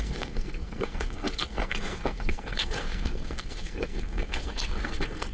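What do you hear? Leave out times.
Close-miked chewing of sheep's head meat, with dense, irregular mouth clicks and smacks, and tearing as gloved hands pull the meat apart.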